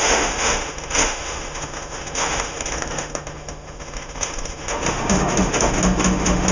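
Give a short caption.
Sewing machine running at speed, stitching a long seam through layers of kite fabric.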